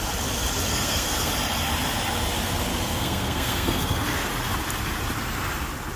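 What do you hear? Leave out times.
Wind rumbling on a phone microphone outdoors.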